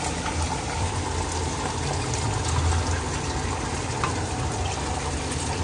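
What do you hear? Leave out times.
Water poured from a steel tumbler into a kadai of fried onions and tempering, the tumbler refilled from a plastic jug several times, making a steady pouring and trickling sound.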